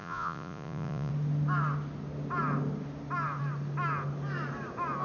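A series of short, pitched animal calls, each falling quickly in pitch, coming more thickly from about a second in. A steady low hum runs underneath.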